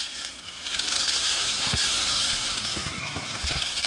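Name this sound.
skis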